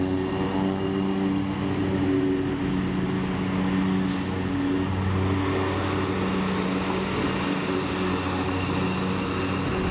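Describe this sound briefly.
City street traffic: a motor vehicle engine's steady low hum.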